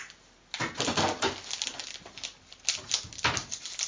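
Scissors snipping through a plastic bag, in two bursts of quick cuts with the plastic crinkling.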